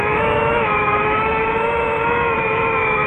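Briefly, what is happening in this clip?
DJI FPV drone's motors and propellers whining steadily in low, fast flight, the pitch dipping and rising a little with throttle.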